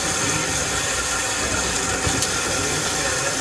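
Band saw blade cutting through a solid round steel bar: a steady machine noise with a thin high whine. The cut is dry, cooled by an air-and-lubricant mist instead of coolant water.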